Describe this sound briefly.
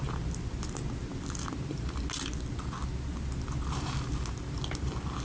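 Close-miked eating of a chocolate-glazed Oreo donut.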